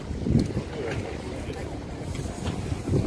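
Wind rumbling on the microphone of a handheld camera, with faint voices of people nearby swelling in and out.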